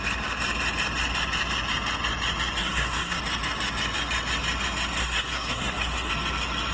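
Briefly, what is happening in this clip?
HO-scale model freight train of covered hopper cars rolling slowly on a curve: a steady rolling rattle of metal wheels on the track with rapid, even clicking, and faint whines that slowly rise in pitch.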